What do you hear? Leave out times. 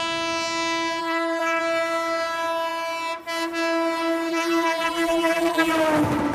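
An express train rushing past close by at full speed, a loud continuous rush of air and rapid wheel clatter.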